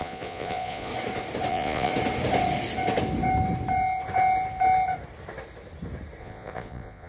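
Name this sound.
train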